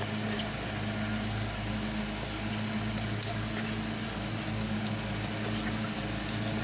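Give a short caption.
A steady low motor hum with overtones, holding an even level throughout, over a faint haze of wind noise.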